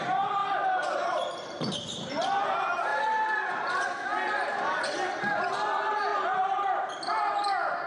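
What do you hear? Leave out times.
Basketball game on a hardwood court in a gym: a basketball bouncing repeatedly, with players' and spectators' voices throughout, echoing in the large hall.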